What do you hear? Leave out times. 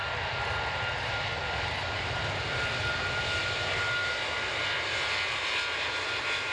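Jet airliner's engines running loud.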